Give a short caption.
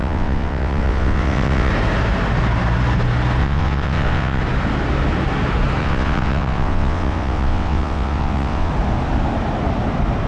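Road traffic on a city street.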